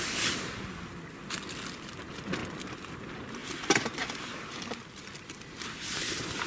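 Thin clear plastic bag rustling and crinkling as a hand handles it, swelling at the start and again near the end, with a couple of short sharp clicks between.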